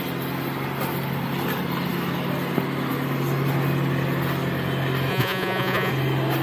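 An engine running at a steady speed, giving an even, unchanging hum.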